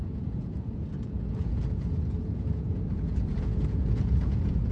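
Cabin noise of an Airbus A320 landing: loud, steady rumble of the wheels rolling on the runway. It grows louder about one and a half seconds in, with rattling in the cabin, as the ground spoilers go up for the landing rollout.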